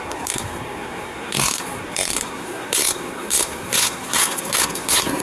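Ratchet wrench with a 15 mm socket loosening a brake caliper bolt. Its pawl clicks in short bursts about twice a second on each back-swing.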